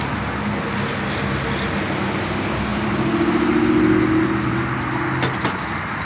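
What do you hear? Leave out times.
Steady roadside traffic and vehicle engine noise.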